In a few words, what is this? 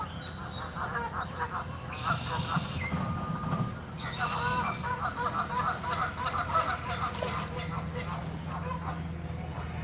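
goose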